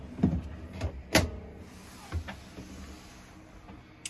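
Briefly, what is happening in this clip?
A kitchen cabinet drawer on soft-close slides sliding shut.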